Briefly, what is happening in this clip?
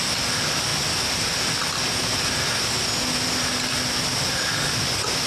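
Knife shaving a small piece of wood by hand: a few faint scrapes and light clicks.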